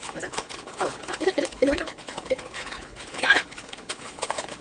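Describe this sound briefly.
A small, thin cardboard box being folded and fitted together by hand: scattered scrapes, creases and short taps of cardboard, with a woman's low murmuring and vocal noises between them.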